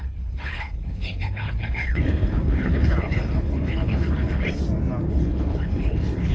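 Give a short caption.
Steady low road and engine rumble inside a moving vehicle on a highway.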